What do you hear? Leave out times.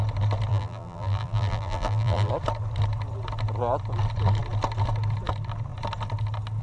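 Mountain bike rolling fast down a rough dirt road: a steady low rumble of wind on the bike-mounted camera's microphone and tyres on the dirt, with the bike rattling and clicking over the bumps.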